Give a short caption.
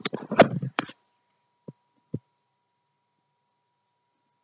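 Handling noise from a handheld camera being swung around.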